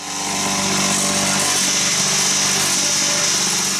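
Electric vibrator motor on a concrete brick-making press running with a steady hum. It fades in at the start.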